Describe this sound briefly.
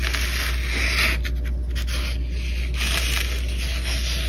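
Metal spoon stirring thick sauce in a foam plate, rubbing and scraping against the plate in uneven swells, with a few light clicks.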